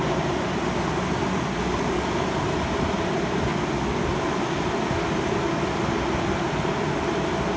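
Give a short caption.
JCB backhoe loader's diesel engine running steadily while the rear backhoe arm works.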